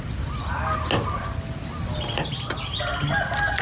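A kitchen knife strikes a wooden chopping board three times, each a sharp knock about a second and a half apart, as garlic is sliced. A chicken calls in the background near the end.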